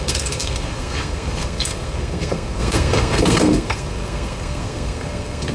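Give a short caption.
Scattered clicks and scrapes of a large cardboard-and-foam shipping box being handled and opened.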